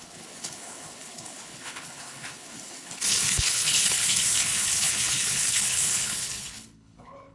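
Mushrooms, garlic cloves, broccoli and red pepper sizzling in a hot frying pan: a steady hiss, moderate at first, much louder from about three seconds in, with a single low knock, then dying away near the end.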